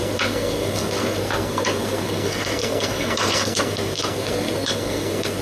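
Small irregular clicks and taps of a 35mm film cassette and its film leader being handled and fitted into the open base of a Leica IIIc screw-mount camera, about a dozen in all, over a faint steady hum.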